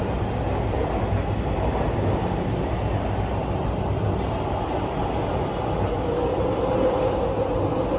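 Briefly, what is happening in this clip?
In-car noise of a PATH PA5 subway car running underground: a steady rumble of wheels on rail.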